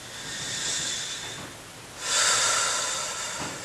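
A man taking one deep breath: a slow inhale that swells over about a second and a half, then, after a short gap, a louder exhale that starts suddenly and fades away.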